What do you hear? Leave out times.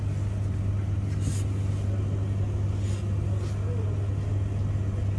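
A steady low hum under scattered light clicks and knocks of plastic and metal parts of a printer fuser unit being handled.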